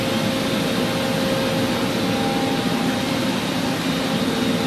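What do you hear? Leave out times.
Steady machine hum with a few faint steady tones from a powered-up Doosan Puma 480 XLM CNC lathe, not cutting.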